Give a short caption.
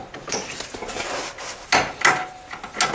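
Hand tools and metal front-suspension parts of a Can-Am ATV being handled during reassembly: irregular clinks, knocks and rubbing, a few of them ringing briefly like struck metal.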